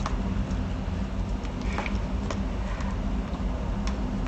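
A few faint, scattered clicks or taps over a low steady hum.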